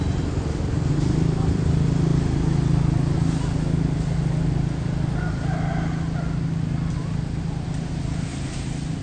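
A motor vehicle's engine running: a steady low hum that grows louder about a second in and eases off again near the end.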